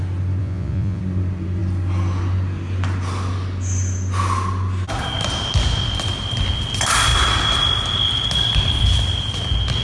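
A steady low hum, then an electric fencing scoring machine's single high-pitched tone that holds for about six seconds. Thuds and knocks sound under it, with a louder burst of noise in the middle.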